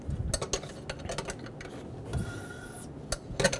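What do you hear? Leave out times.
A wrench clicking and clinking against the steel nuts of a radiator fan clutch as they are snugged down, in scattered irregular taps with short quiet gaps between.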